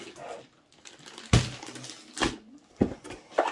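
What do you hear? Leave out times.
Diamond-painting kit being unpacked by hand: the cardboard box and the plastic-wrapped canvas roll are handled and set on a table.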